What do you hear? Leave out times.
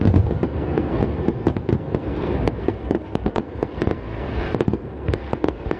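Rapid-fire fireworks barrage: shells bursting in quick succession, a dense, unbroken run of booms and crackles.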